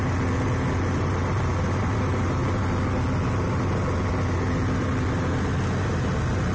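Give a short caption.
Heavy engine running steadily at one constant speed, a loud, even, deep drone with no change in pitch.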